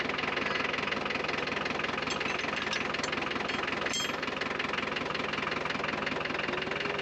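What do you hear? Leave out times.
McCormick D-430 tractor's diesel engine idling steadily, with an even knocking beat.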